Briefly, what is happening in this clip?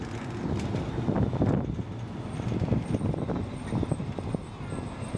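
Vintage open-cab fire truck driving along a street, heard from its open hose bed: steady engine and road noise.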